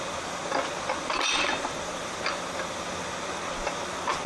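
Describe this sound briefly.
Fly press forging hot steel.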